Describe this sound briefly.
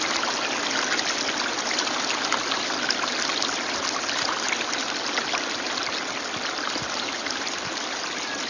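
Stream flowing steadily: a continuous hiss of running water, strongest in the upper range with little deep rumble.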